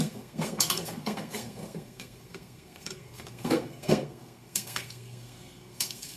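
A metal ladle knocking and scraping against a stainless steel pan while food is stirred: a run of irregular clinks and knocks. The two loudest come close together a little past the middle.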